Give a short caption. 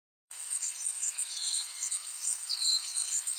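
Birdsong and insect-like chirping.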